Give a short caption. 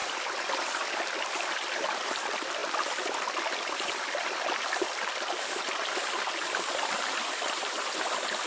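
Creek water rushing steadily over rocky cascades. Above it, cicadas and other insects buzz high-pitched.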